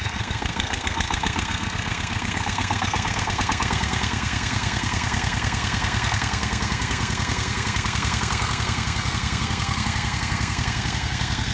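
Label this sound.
tricycle engine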